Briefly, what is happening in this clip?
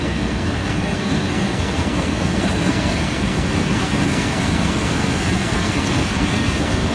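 Cars of a mixed freight train (covered hoppers, tank cars and boxcars) rolling past on steel wheels over the rails.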